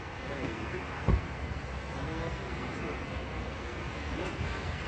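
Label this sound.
traffic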